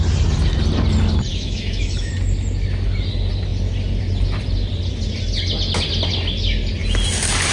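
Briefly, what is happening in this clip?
Outdoor ambience: a steady low hum under a faint haze of background noise.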